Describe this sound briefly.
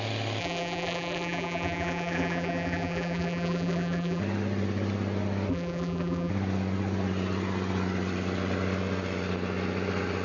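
Diesel truck engine running flat out under heavy load while dragging a truck-pulling weight sled. It makes a loud, steady drone that holds one pitch throughout.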